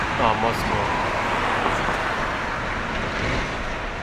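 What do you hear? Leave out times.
Road traffic on a city street.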